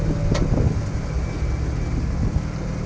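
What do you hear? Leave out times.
Jeep's engine running steadily at low revs while crawling over granite rock.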